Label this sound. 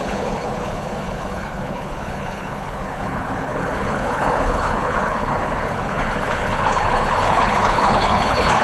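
background noise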